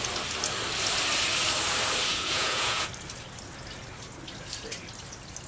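Garden hose spray nozzle rinsing a wet convertible soft top: a steady hiss of water spray that stops abruptly about three seconds in.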